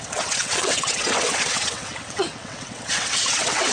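Splashing and squelching in shallow muddy water and soft mud as boots and hands move through it, with a steady low engine-like running underneath.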